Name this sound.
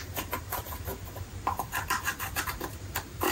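slime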